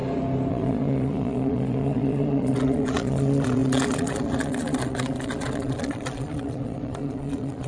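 Steady low mechanical hum with a fixed pitch. About three seconds in, a run of irregular crinkly crackles joins it and thins out toward the end.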